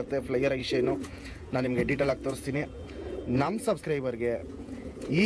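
Roller pigeon cooing at close range, a run of low coos that rise and fall in pitch, with a clear coo about three and a half seconds in and another near the end.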